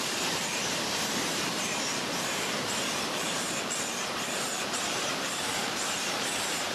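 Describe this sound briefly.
Ocean surf washing onto the beach: a steady rushing noise.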